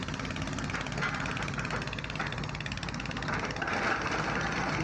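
Excavator-mounted vibro hammer vibrating a steel sheet pile into the ground: a rapid, even mechanical rattle over the Hyundai excavator's running engine, growing a little louder about three and a half seconds in.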